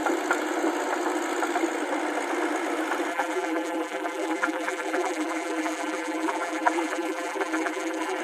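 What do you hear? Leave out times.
Small crawler tractor's engine running steadily as it pulls a rotary tiller through flooded paddy mud, growing gradually fainter as it moves away.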